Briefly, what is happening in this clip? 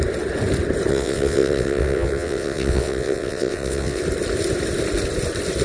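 Meepo Mini 2 electric skateboard on Cloud Wheels rolling over a leaf-covered dirt trail: a steady rolling rumble of the wheels on rough ground.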